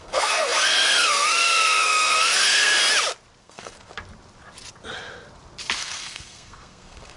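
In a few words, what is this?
chainsaw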